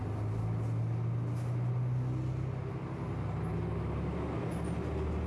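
Diesel railcar of the Kantō Railway Jōsō Line idling, a steady low engine hum.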